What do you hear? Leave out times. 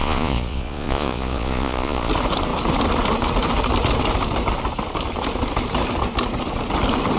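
Mountain bike ridden fast down a dirt trail, heard from a camera on the bike or rider: steady wind rush on the microphone and tyres rolling over dirt and loose stones, with frequent knocks and rattles from bumps.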